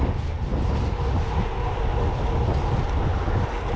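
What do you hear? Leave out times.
Steady wind buffeting and road rumble on the microphone of a road bike moving at speed, with no pauses or sudden events.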